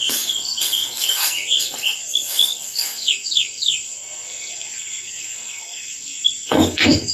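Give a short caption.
Repeated short, high, falling chirps over a steady high insect drone.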